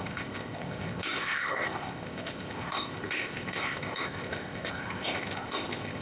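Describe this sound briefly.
Metal spatula scraping and clacking against a kadai while stirring a thick soya chunk curry, with the curry sizzling.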